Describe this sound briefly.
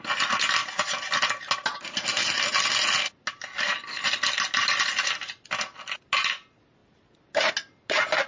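Bursts of rubbing and scraping noise.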